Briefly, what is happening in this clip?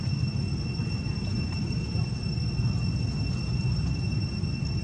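Steady background noise.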